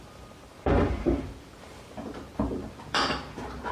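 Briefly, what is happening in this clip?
Dishes and kitchen containers knocking and clinking as they are handled and set down on a wooden counter: a series of separate sharp knocks, each with a short ring.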